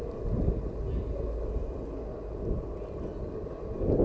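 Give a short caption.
Wind rumbling over the helmet-mounted microphone while riding a motorbike.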